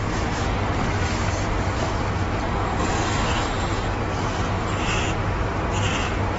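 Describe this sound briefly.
Pencil scratching and rubbing on paper in short strokes as lines are drawn, faint, over a steady low hum.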